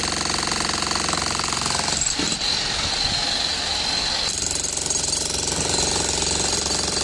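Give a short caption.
Bosch GSH 11 E electric demolition hammer chiselling into concrete, its rapid hammering running almost without pause and changing briefly a few times as it bites into the slab.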